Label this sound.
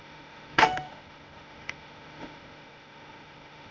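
air rifle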